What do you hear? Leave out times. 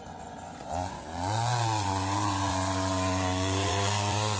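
Two-stroke chainsaw running low.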